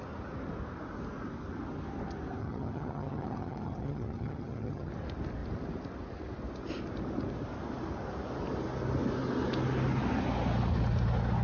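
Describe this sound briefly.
Road bike tyres rolling on the road surface.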